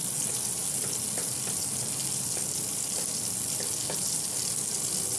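Butter sizzling as it melts in a hot non-stick kadhai, a steady high hiss, with a few light taps of a wooden spatula moving it around the pan.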